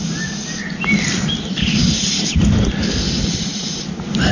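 Birds singing: short whistled notes and bursts of high trilling over a low steady background, with two low rumbles on the microphone about two and four seconds in.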